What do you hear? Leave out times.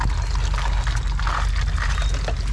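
Water splashing and dripping from a wet crab net being hauled in, with scattered small knocks over a steady low rumble.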